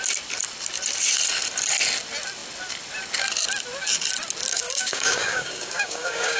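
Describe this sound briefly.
A flock of geese honking in flight.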